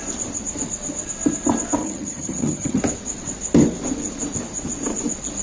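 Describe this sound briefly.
Crickets chirping steadily with a fast, even, high-pitched pulse. Over it come light rustling and handling of a carpet sheet being fitted with wire clamps.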